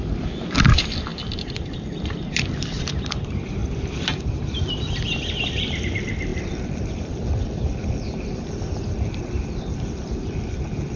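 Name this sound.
ambience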